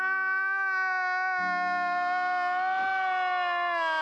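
A human voice holds one long, high, wailing note that sags slightly in pitch near the end. A lower steady tone joins it about one and a half seconds in.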